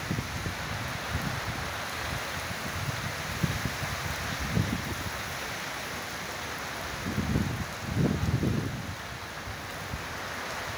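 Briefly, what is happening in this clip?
Heavy storm rain falling steadily.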